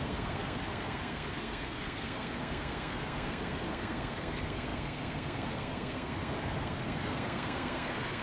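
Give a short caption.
Heavy rain falling steadily, swelling louder and easing a few times.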